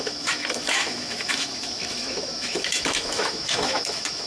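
Irregular metallic clicks and knocks of hand tools and parts being handled at a motorbike's handlebar and throttle assembly, with one louder knock about a second in and a quick cluster of clicks a little past halfway. A steady high-pitched hum runs underneath.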